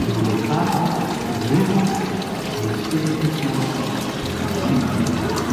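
Water poured by hand over an infant's head during a baptism, splashing into the font basin below.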